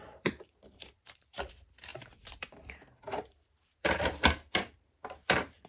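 Metal-tipped stylus scoring paper along the groove of a plastic scoring board: a run of light scratches and small irregular clicks. About three-quarters of the way through come louder rustles and knocks as the paper pieces are picked up and handled.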